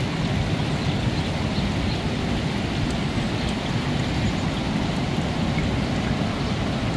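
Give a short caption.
Steady rain falling, an even hiss with no breaks, over a low steady hum.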